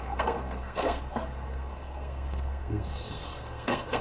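Plastic top cover of an Epson LQ-690 dot matrix printer being unlatched and lifted off: light plastic clicks and knocks, a brief scrape about three seconds in, and a sharper click near the end.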